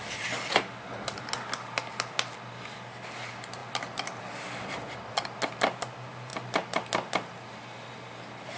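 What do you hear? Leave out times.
Potting mix with perlite being poured and shaken from a plastic cup into a plastic seedling box: many quick, irregular ticks of grains and the cup against the plastic, with three short pours of trickling soil.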